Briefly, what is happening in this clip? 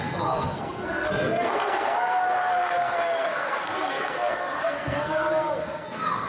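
Basketball dribbled on a hardwood gym floor, its bounces mixed with the voices of players and onlookers echoing in a large gymnasium.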